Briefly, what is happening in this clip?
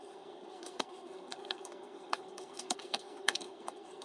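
Kitchen knife clicking and tapping against a plastic cutting board and foam meat tray as raw chicken breasts are trimmed.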